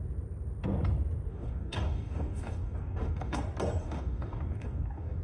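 A few sharp knocks and clunks over a steady low rumble, the loudest about a second in and two close together just before four seconds.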